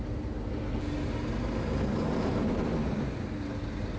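Tata 916 bus's 3.3-litre four-cylinder diesel engine idling steadily, heard from the driver's cab, a low steady rumble that swells slightly a couple of seconds in.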